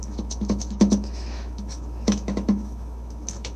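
Bottom of a 20-ounce plastic soda bottle being pressed and worked into acrylic paint on a paper plate: a run of irregular light clicks and taps of plastic on the plate, the loudest about a second in and again past two seconds.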